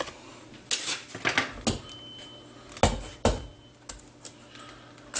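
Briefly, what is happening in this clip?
Chef's knife cutting through a whole head of raw cauliflower on a wooden cutting board: a series of irregular sharp crunches and knocks as the blade cracks through the head and strikes the board.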